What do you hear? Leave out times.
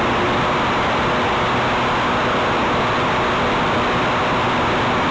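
Cabin noise of a Calmato microlight in flight: a loud, steady drone of engine, propeller and airflow.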